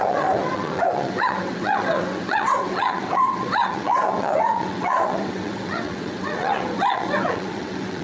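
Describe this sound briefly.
Dogs barking and yipping in a shelter kennel block, in repeated bouts of short barks with quieter gaps between, over a steady low hum.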